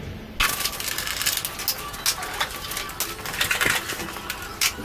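Metal hand tools clinking and rattling in a tool chest drawer as they are rummaged through. The irregular clatter of clicks starts about half a second in.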